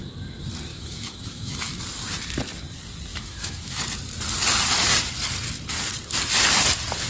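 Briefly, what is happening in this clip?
Crinkly rustling of an orange SOL bivvy with a silver reflective lining as it is pulled from its stuff sack and shaken out.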